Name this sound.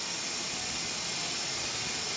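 air hiss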